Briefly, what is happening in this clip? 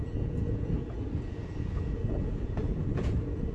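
Indian Railways passenger coach running slowly along the track, with a steady low rumble and scattered sharp clicks from the wheels.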